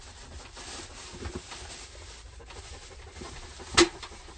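Belgian Malinois panting close by, with a single sharp click about four seconds in as a small plastic pedal bin is handled.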